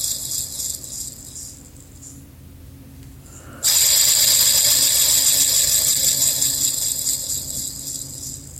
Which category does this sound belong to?
Sound effects > Objects / House appliances